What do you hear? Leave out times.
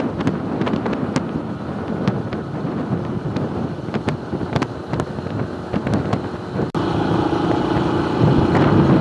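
Motorcycle engine running under way with wind buffeting the microphone.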